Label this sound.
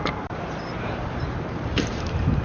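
drone motor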